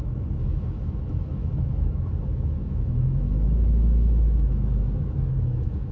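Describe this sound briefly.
Car engine and tyre rumble heard from inside the cabin while driving on a snow-dusted road.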